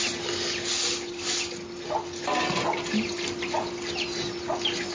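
Water splashing onto a concrete floor in three quick gushes in the first two seconds, then fainter splashes and drips.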